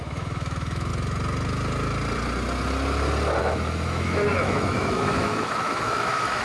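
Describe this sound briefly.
Yamaha R15 V3 single-cylinder motorcycle engine pulling away.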